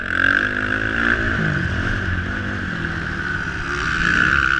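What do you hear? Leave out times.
Motocross dirt bike engine, heard from the rider's helmet camera, revving up and down over and over as the rider accelerates, shifts and backs off through the track's turns and jumps. Scattered sharp knocks from the bike running over the rough track sound through it.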